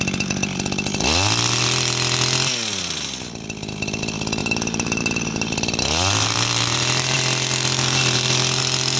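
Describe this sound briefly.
Small petrol engine of a handheld pruning tool trimming a sculpted pine.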